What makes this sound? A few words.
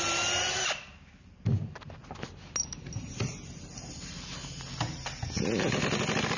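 power drill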